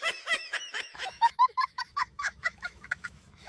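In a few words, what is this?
child laughter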